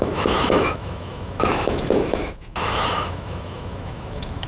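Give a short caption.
A small cloth pouch of pigment powder dabbed quickly against perforated paper laid on plaster, pouncing the pattern's lines onto the wall surface.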